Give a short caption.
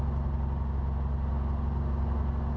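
Slick 540 aerobatic aircraft's Lycoming six-cylinder engine and propeller, heard inside the cockpit.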